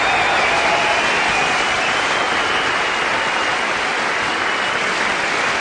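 Concert audience applauding and cheering steadily as a live jazz-funk tune ends.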